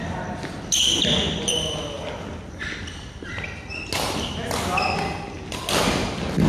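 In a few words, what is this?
badminton racket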